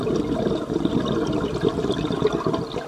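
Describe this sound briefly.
Scuba diver breathing through a regulator underwater.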